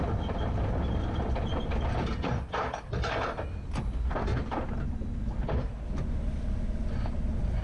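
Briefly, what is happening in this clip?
Sailing yacht's engine running steadily with a low rumble as the boat gets under way.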